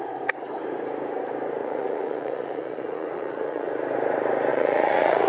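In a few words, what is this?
vehicle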